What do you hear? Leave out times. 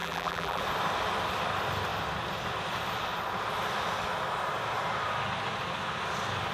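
Vermeer FT300 forestry tractor at work: a low engine rumble with a backup alarm beeping in a steady row of short beeps.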